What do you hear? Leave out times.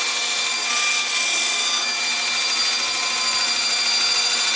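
Band saw cutting through a thin fibreboard sheet: a steady whirring rasp of the blade in the board.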